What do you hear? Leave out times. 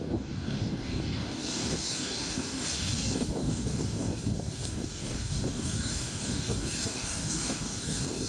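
Aircraft engines running close by: a steady loud rumble.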